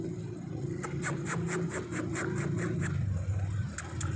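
Quick scraping steps on gravelly asphalt, about five a second for two seconds, then a few single ticks near the end, over a steady low hum.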